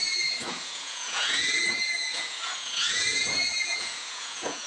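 Corded electric drill running in three long bursts against fiber-cement board on metal studs, its motor whine rising and falling with each burst as the trigger is squeezed and eased.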